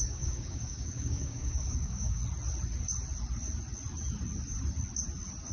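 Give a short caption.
An insect chorus trilling steadily at a high pitch.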